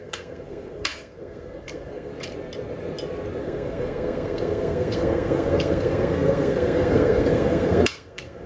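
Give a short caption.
Hand hammer striking the top die of a guillotine tool on an anvil, forging red-hot steel bar.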